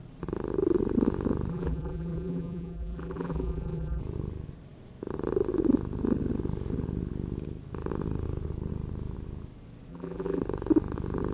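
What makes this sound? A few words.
cat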